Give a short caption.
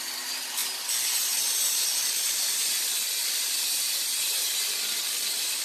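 Hand-held angle grinder grinding a steel tab off a minibike frame, a loud, steady grinding hiss over the motor's hum.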